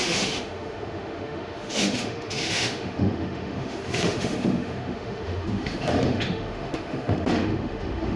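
Scattered scuffs and rustles with a few knocks, the sharpest about seven and a half seconds in: a person moving about on artificial turf, gathering up practice balls.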